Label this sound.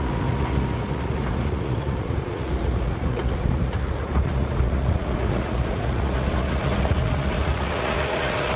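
truck engine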